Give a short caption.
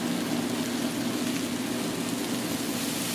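Chopped steak sizzling on a flat-top griddle, a steady frying hiss over a steady low hum.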